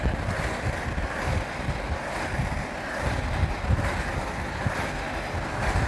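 Wind buffeting a microphone that is moving along a road, a steady rushing noise over an uneven low rumble.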